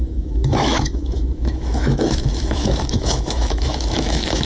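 Clear plastic shrink wrap being cut and torn off a box of trading cards: crinkling and scraping in irregular bursts, loudest about half a second in and again near the end.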